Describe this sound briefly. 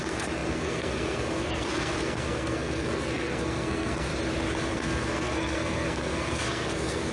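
Steady low background hum, probably fans or ventilation running in the store, with a faint steady tone through most of it and a few light clicks.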